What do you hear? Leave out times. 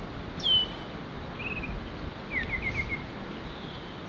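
Baltimore oriole calling.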